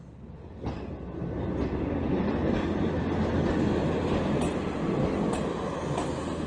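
British Rail Class 141 Pacer diesel railbus passing close by. A steady rumble of engine and wheels builds from about a second in and holds, with several sharp clicks of the wheels over rail joints. The sound cuts off suddenly near the end.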